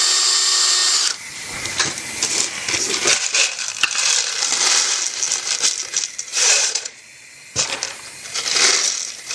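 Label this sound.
power tool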